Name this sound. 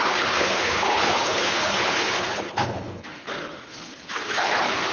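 water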